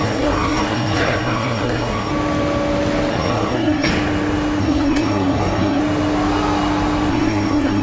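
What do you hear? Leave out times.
Steady hum of factory machinery on an electric-motor production line, with a constant droning tone, a few fainter higher tones, and a few faint light ticks.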